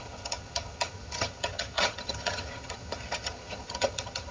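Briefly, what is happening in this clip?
Stiff clear plastic blister packaging being handled and pried open: a scatter of small clicks and crinkles.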